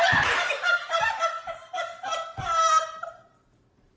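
Hearty laughter in rapid, high-pitched bursts that stops about three and a half seconds in.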